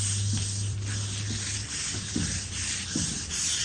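Fine 1,200-grit sandpaper rubbed lightly back and forth by hand over a waxed, stained timber tabletop, a rhythmic hiss at about two strokes a second. This is the light sanding-in of a freshly applied hemp-oil wax before it is buffed.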